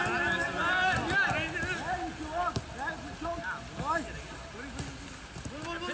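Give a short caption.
Footballers' voices calling and shouting to each other across the pitch during a training drill, with a few short sharp knocks among them.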